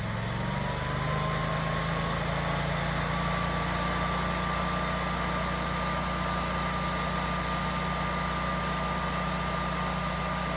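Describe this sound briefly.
Generac home standby generator running just after its automatic start.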